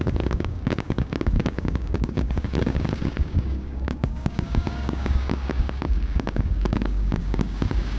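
Fireworks display: a dense, continuous run of sharp cracks and bangs over a low rumble, with faint whistling tones gliding up and down about halfway through.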